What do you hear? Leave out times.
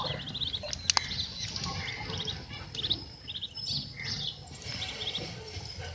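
Muscovy ducklings peeping faintly: many short, high chirps scattered throughout.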